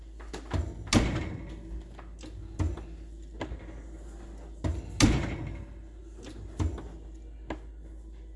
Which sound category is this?
Sound effects > Objects / House appliances